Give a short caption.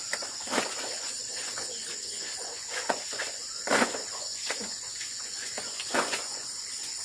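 Steady, high-pitched chirring of insects, with a few light knocks and rustles scattered through.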